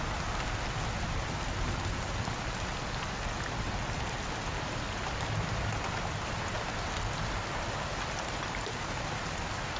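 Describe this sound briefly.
Steady rain falling, a dense even patter with a low rumble underneath.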